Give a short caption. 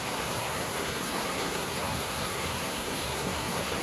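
Small mountain stream rushing and splashing over boulders in little cascades, a steady water sound.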